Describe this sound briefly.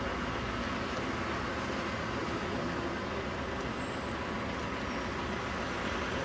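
Diesel single-deck bus running as it pulls slowly along the street toward a stop, with steady traffic noise.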